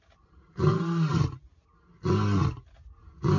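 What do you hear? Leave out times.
Male lion roaring.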